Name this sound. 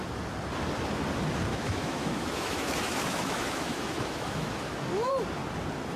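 waves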